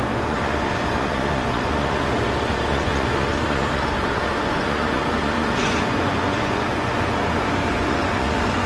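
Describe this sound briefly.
Steady low drone of diesel engines and road traffic, with a few held engine tones running throughout.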